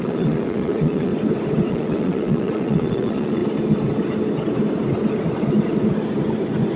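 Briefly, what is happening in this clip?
Steady cabin drone of a small propeller plane in cruise: the engine and propeller hold one even, unchanging pitch, a low hum with a higher tone above it.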